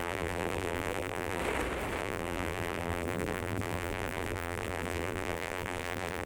Chaumont-Gistoux, Belgique - Strange resurgence
In this pond, where water is very calm and clear, there's an underwater resurgence. It provokes a small mud geyser. I put a microphone inside. It's simply astonishing ! No, it's not an old gramophone record, it's not the sound of my feet when I'm driving by bike like a crazy, it's not a bowel movement... It's an unmodified sound underwater of a strange resurgence inside the mud. Why is it like that ? Perhaps an pressure coming from the nearby river ? Unfortunately no explanation.
15 August 2016, 15:20